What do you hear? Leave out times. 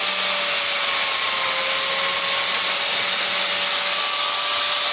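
Biscuit jointer's electric motor running at full speed with a steady high whine.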